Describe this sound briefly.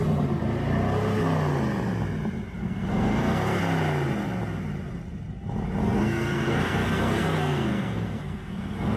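Ford Econoline van's engine being revved in about four bursts, its pitch sweeping up and down a few times in each.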